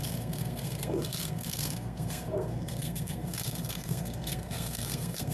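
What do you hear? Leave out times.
Press'n Seal plastic wrap being peeled slowly off cardstock by hand: faint crinkling and small scattered ticks over a steady low hum.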